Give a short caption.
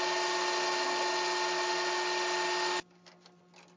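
Metal lathe running as it turns a length of rebar with a worn carbide cutting tool: a steady mechanical whine with cutting noise.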